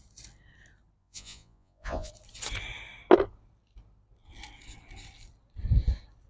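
Irregular rubbing and scraping handling noises, with a short sharp knock about three seconds in and a dull thump about six seconds in.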